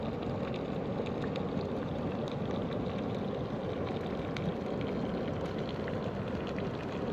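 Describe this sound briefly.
Steady rushing of a fast river.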